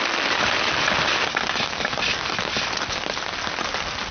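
Heavy rain hammering down on a tarp shelter: a steady wash of rain with many separate drops striking close by.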